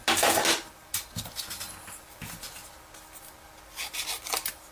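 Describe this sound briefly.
Short rustles and light taps of card pieces and a clear acrylic stamping block being handled on a craft work mat.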